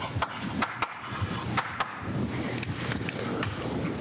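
Chalk writing on a blackboard: quick irregular taps and scrapes of the chalk stick against the slate, several a second, mostly in the first half.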